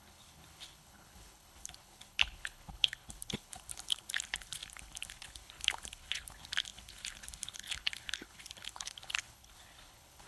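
A silicone-coated balloon whisk beating softened cream cheese in a glass bowl: irregular clicks and taps of the wires against the glass over soft, sticky mixing sounds, starting about two seconds in and stopping near the end.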